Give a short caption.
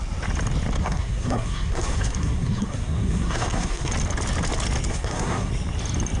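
Mountain bike riding fast down a dirt singletrack: heavy wind buffeting on the camera microphone and steady tyre rumble, with scattered short clicks and rattles from the bike over the bumps.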